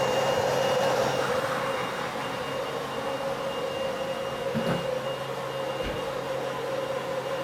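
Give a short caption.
Two 2204 brushless motors of a 3D-printed RC hovercraft running its lift and propulsion fans: a steady whine.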